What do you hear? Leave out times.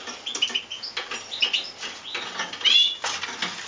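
Caged goldfinches of the large major race chirping and twittering.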